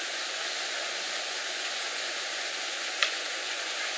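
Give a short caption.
Steady rushing of a nearby stream or waterfall, with a dozen or so sharp clicks and knocks scattered through it.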